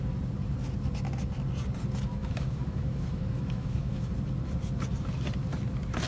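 Cloth rag rubbing and scraping over the intake manifold's gasket sealing surface, light scratchy wiping with small clicks, cleaning it so the new plenum gasket seals. A louder rustling scrape comes near the end, over a steady low hum.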